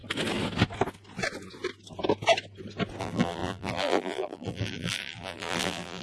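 Cardboard box flaps and polystyrene foam packing being handled and pulled apart: an irregular run of scraping, rubbing and crunching noises.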